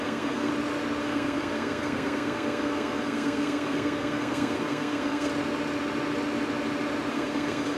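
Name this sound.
water tap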